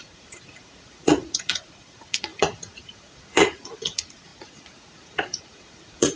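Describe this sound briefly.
Metal spoon clinking and scraping against a stainless steel saucepan as the last of the vegan mozzarella is scooped out.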